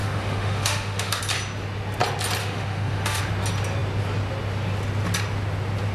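A wooden transport case being handled as its cover is lifted off: a series of light clicks and knocks of wood and metal fittings over a steady low hum.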